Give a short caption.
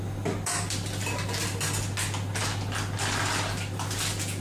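Kitchen handling noises as choux dough is scraped from a spatula into a plastic piping bag.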